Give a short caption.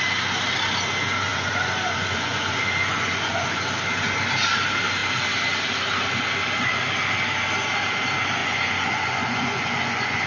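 A yellow railway track-tamping machine running steadily close by, giving a continuous mechanical noise.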